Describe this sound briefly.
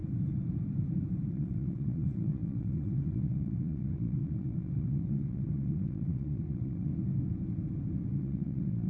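Steady low rumble of an airliner in flight heard from inside the passenger cabin: jet engine noise and rushing airflow, even and unchanging.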